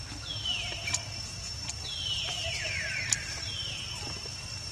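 Baby monkey squealing: three high-pitched calls that each fall in pitch, the middle one longer and broken into several overlapping falls, over a steady low rumble.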